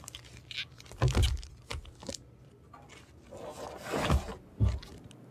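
A fabric backpack being handled as a book is pushed into it: rustling and scraping of the bag's cloth, with a few dull knocks of the book and bag against the table.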